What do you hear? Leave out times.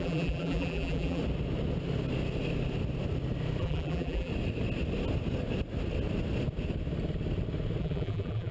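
KTM RC 390's single-cylinder engine running under way.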